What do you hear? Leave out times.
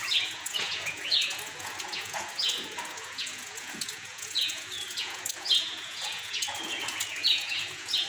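Bird calls.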